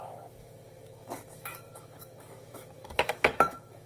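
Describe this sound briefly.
Metal spoon clinking and scraping against a handheld stainless steel bowl during a meal, with other dishes clinking on the table. The clinks are irregular and sharp, some ringing briefly, over a steady low hum.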